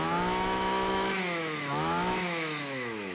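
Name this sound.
brushcutter engine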